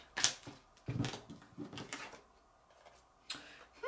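Tarot cards being shuffled and drawn: soft rustling of the cards with a couple of sharp card snaps, one about half a second in and another near the end.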